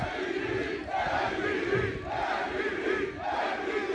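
Large crowd chanting a two-syllable chant in unison, repeating about once a second.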